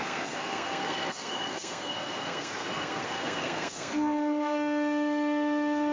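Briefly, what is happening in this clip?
KAI CC 203 diesel-electric locomotive rolling past with its engine running and regular clicks from the wheels on the rail.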